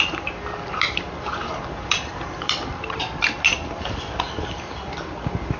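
Metal spoons clinking and scraping against small glass dessert cups: a scattered run of sharp, irregular clinks.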